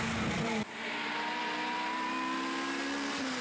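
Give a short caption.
Race car's engine accelerating hard through the gears up a hill-climb road.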